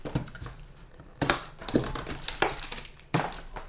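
Plastic card-pack wrapping crinkling and trading cards being handled, in several short rustles.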